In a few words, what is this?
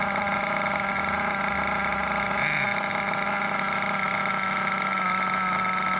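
RC car engine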